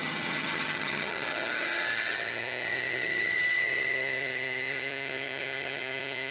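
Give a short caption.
Stihl handheld leaf blower's two-stroke engine coming up to full throttle.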